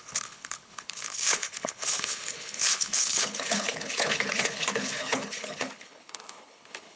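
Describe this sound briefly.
Liquid gelatin poured from a plastic bowl into the cups of a plastic egg mold, trickling and splashing in two long pours with clicks of plastic on plastic.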